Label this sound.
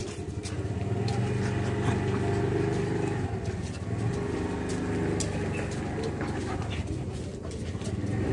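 dog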